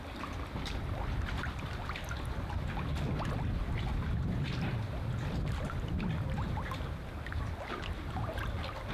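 Outdoor ambience on the water: a steady low wind rumble on the microphone with many short scattered ticks and chirps over it.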